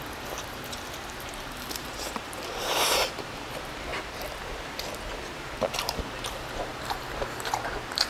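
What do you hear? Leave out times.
Close-up mouth sounds of a person eating braised beef stew by hand: scattered wet smacks and clicks from chewing and licking sauce off the fingers.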